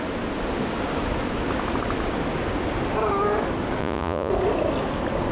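Northern elephant seal females and juveniles calling from a crowded beach over a steady wash of surf: a couple of wavering, moaning calls about three and four and a half seconds in.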